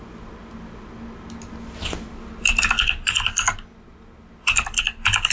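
Computer keyboard typing in two quick runs of keystrokes, the first about two and a half seconds in and the second near the end, with a short pause between: a username and then a password being entered.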